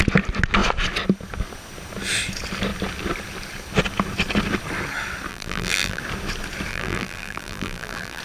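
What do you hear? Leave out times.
Kayak paddling on a river: water splashing and sloshing with the paddle strokes, with occasional knocks on the hull.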